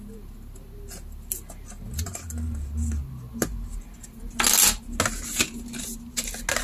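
Small metal craft scissors making a few quiet snips in printed card stock, then a sharp, louder handling sound just before four and a half seconds in, followed by the rustle and creasing of the card as it is folded.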